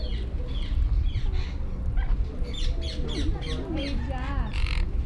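A group of parakeets squawking and chattering: a run of short, sharp calls, busier from about two and a half seconds in, with a longer harsh call near the end.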